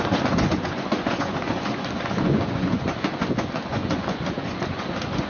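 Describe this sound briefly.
Passenger jet airliner's engines rumbling on its landing approach, an uneven roar that swells and fades, with crackling through it.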